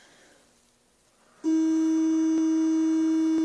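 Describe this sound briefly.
Breath-alcohol test instrument sounding one steady, loud, buzzing tone while a breath sample is blown into its tube.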